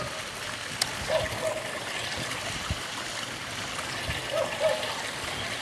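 Steady rushing of flowing water, with a single faint click about half a second in.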